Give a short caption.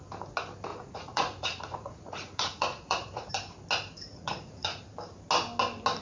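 A hand mixing a thick yogurt marinade in a bowl.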